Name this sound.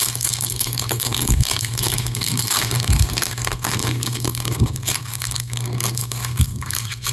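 plastic wrapper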